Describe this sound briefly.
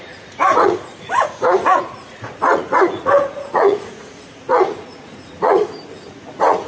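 A caged dog barking without pause at a leopard prowling just outside its cage, alarm barking at a predator.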